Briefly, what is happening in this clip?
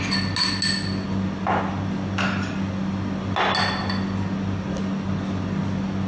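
Small stainless steel mortar and pestle clinking and knocking, as pounded coriander root, garlic and black pepper paste is worked and scraped out into a bowl. Sharp metallic taps with a slight ring, coming in groups.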